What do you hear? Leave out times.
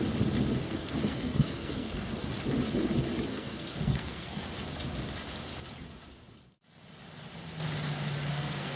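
Steady heavy rain pattering down.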